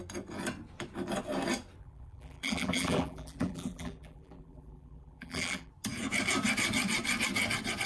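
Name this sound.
file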